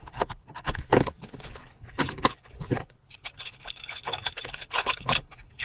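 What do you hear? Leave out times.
Irregular clicks, knocks and light rattles of hand work with tools and small parts.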